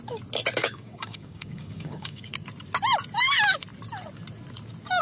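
Metal cutlery clinking against plates, a few sharp clicks in the first second. About three seconds in and again near the end come short, high-pitched, wavering cries, the one at about three seconds the loudest thing here.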